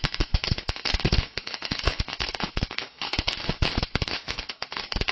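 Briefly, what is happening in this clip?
Shogun 'Crackling Crawfish' ground firework burning: a dense, unbroken crackle of many small rapid pops that goes on without pause.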